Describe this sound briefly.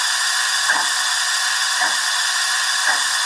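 Dapol Terrier model steam locomotive's Howes sound decoder playing steam sounds through its small speaker: a steady steam hiss.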